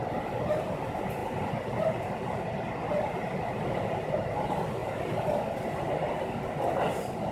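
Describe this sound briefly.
Passenger train running, heard from inside the carriage: a steady rumble of wheels on the rails.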